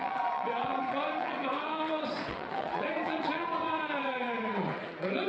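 A crowd singing and cheering together. Many voices hold long, drawn-out notes that glide up and down and overlap.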